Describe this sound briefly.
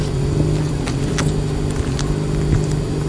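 DJI F550 hexacopter's six brushless motors spinning at idle on the ground, a steady low hum with a few faint clicks.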